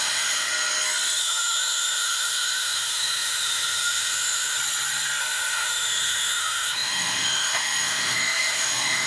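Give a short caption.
Ryobi benchtop bandsaw running, its blade cutting slowly through a thick piece of dense oak with a steady motor hum and saw noise.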